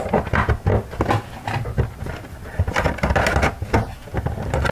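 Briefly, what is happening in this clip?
A plastic pry tool working along the seam of a TiVo Edge's plastic case to pop its clips: irregular clicks, taps and short scrapes of plastic on plastic.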